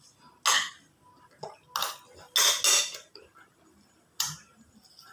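Eating by hand from a bowl: about five short, sharp clicks and scrapes of fingers and bowl, with quiet between them and the loudest two close together about two and a half seconds in.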